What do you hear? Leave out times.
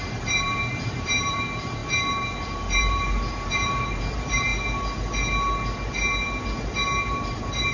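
Amtrak passenger train of stainless-steel Amfleet coaches rolling past, with a low rumble from the wheels building as it goes.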